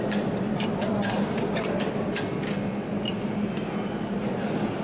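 Motorcycle factory ambience: a steady machine hum with a quick run of sharp clicks and clinks from tools and parts in the first couple of seconds, thinning out after that.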